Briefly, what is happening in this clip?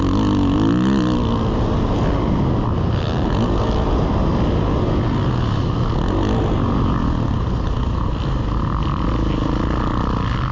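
The rider's own dirt bike engine, heard from on the bike while riding a motocross track. It revs up and down repeatedly as he accelerates, shifts and backs off through the corners and jumps.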